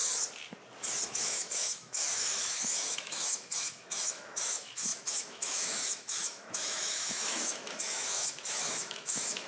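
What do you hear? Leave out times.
Aerosol spray paint can hissing in many short bursts with brief gaps between strokes.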